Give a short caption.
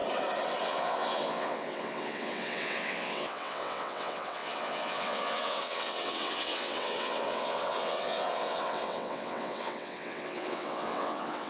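Jet engine noise of BAE Hawk jet trainers flying a display and coming in low to land: a steady roar that swells and fades as the aircraft pass.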